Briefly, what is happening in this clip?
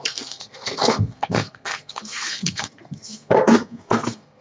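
Foil-wrapped trading card packs crinkling and a cardboard hobby box being handled and opened: irregular rustles, crackles and taps.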